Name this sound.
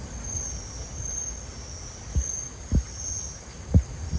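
insects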